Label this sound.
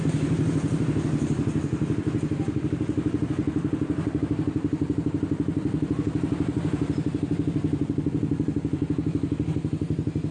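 motorcycle exhaust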